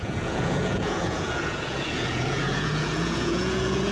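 City bus pulling away and accelerating, its engine note rising steadily in pitch over the road and tyre noise.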